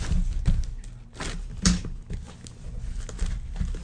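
A sealed cardboard shipping case being handled and turned over on a table, giving a few dull knocks and thumps, the loudest about two seconds in.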